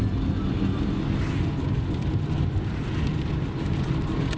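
A car driving on a wet road, heard from inside the cabin: a steady low rumble of engine and tyres, with a short click near the end.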